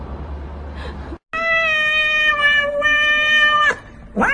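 A cat giving one long, level meow of about two and a half seconds, then, after a brief pause near the end, starting a second meow that rises in pitch.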